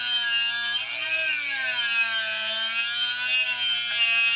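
Dremel rotary tool with a sanding drum grinding the cast intake manifold runner to clear the exhaust header: a steady high motor whine whose pitch rises briefly about a second in, then settles.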